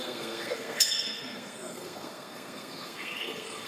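Birds chirping with short, gliding whistled calls. About a second in comes one sharp, ringing note, the loudest sound.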